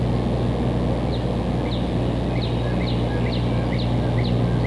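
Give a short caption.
Steady low hum of city street ambience.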